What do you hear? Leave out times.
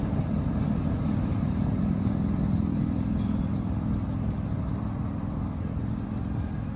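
Diesel locomotive horn sounding a chord at a grade crossing.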